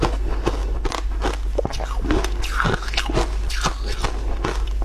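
Shaved ice in passion fruit syrup crunched and chewed close to a clip-on microphone, a quick, irregular run of crisp crackling bites.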